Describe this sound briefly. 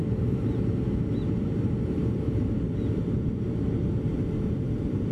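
Hamm 3516 road roller's diesel engine running with a steady drone.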